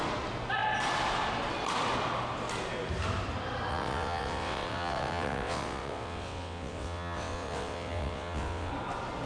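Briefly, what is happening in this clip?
Badminton rallies in a large sports hall: sharp racket hits on the shuttlecock at irregular intervals.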